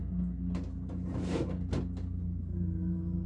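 Brief rustles and light knocks of paper and tools being handled at a craft table, several times, over a steady low hum.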